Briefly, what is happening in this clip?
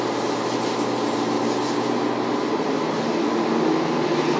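KiHa 54 diesel railcar heard from inside, its engine note stepping up as it gathers speed and the wheels clicking over rail joints.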